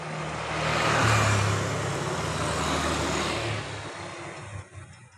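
A motorcycle passing close by. Its engine hum and rushing noise rise to a peak about one and a half seconds in, then fade away over the next few seconds.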